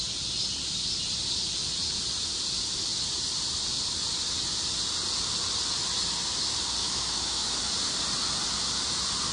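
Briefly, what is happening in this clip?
Cicadas buzzing in a continuous high drone that holds steady throughout, with road traffic rumbling low underneath.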